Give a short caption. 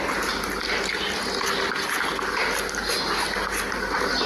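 A dog eating cooked rice from a plastic basin: wet mouth and chewing sounds with many quick small clicks.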